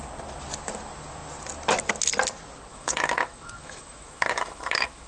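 Stacked steel transformer core laminations clinking together and against a workbench as they are handled and set down, in three quick clusters of clinks over the second half.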